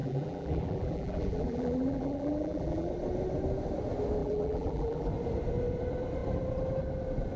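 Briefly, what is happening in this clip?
Electric go-kart motor whining, its pitch falling as the kart slows into corners and rising again as it speeds up, several times over, with rumbling tyre and chassis noise underneath.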